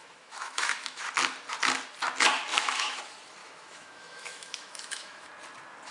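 Kitchen knife slicing through the tough green leaves of a leek: a quick run of crisp cutting and crunching strokes lasting about two and a half seconds, then quieter rustling as the cut leaves are handled.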